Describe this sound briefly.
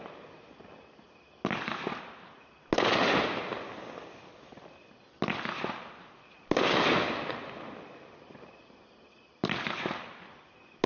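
Brothers Fireworks 'Global Warmer' 24-shot 500-gram cake firing.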